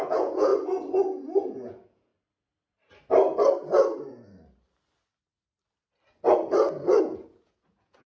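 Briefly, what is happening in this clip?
Bernese mountain dog barking and grumbling in four loud outbursts.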